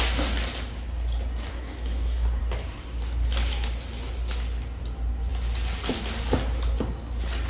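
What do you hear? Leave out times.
Plastic wrapping crinkling and tearing as scissors are worked at the shrink-wrap on a boxed merchandise set, with cardboard boxes sliding and knocking against each other in a carton packed with plastic air pillows. Irregular rustling throughout, broken by a few sharper knocks.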